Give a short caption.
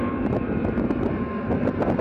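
Boeing 777-300ER's GE90 turbofan engines at climb thrust as the jet passes overhead after takeoff.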